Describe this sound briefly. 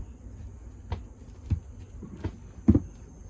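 Wooden blocks of lumber set down and shifted on a plastic-wrapped solar panel: a scattering of dull knocks.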